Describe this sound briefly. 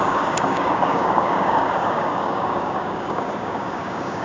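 A vehicle passing on the road.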